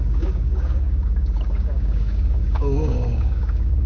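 Fishing boat's engine running steadily under way, with a low, evenly pulsing drone and the wash of water and wind over it. A short, wavering voice-like cry cuts in about three seconds in.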